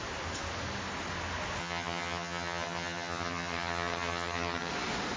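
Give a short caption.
Street traffic noise: a steady hum of passing vehicles.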